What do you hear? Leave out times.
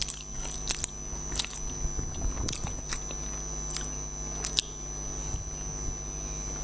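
Close-miked eating sounds of a sticky black rice cake: chewing, biting and wet mouth clicks and smacks repeating throughout. A steady low hum and a faint high-pitched whine run underneath.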